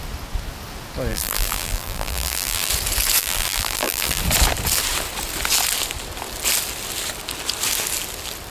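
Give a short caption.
Footsteps and handling noise in dry leaf litter: irregular spells of crunching and rustling in dead leaves, with quieter gaps between them.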